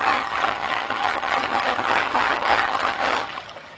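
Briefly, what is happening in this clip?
Gold-stripping solution sloshing and churning in a plastic bucket as a stainless steel mesh basket of scrap gold fingers and pins is jerked rapidly up and down in it, agitating the liquid so the gold strips faster.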